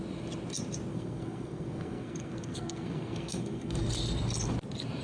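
Light metallic clicks and clinks of steel nuts and lock washers being fitted onto the actuator's mounting studs, over a steady low hum.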